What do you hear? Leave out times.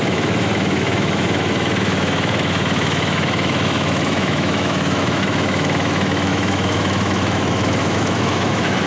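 Several small garden tractor engines running at low speed as a line of garden tractors drives slowly past. The engine noise is steady and overlapping.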